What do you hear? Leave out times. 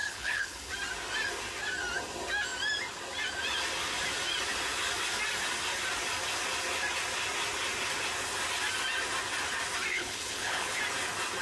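Toy Pomeranian puppies giving many short, high squealing yips and whines over a steady hiss.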